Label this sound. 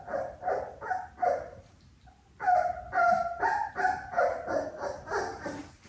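puppy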